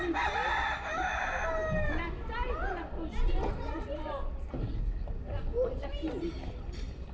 Quartier du Biéreau, Ottignies-Louvain-la-Neuve, Belgique - Children course
On the "place des sciences", a professor is giving a course about hens and roosters to very young children. The area is very noisy due to works.